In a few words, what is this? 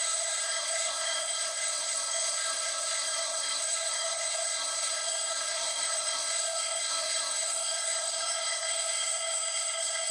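spindle sander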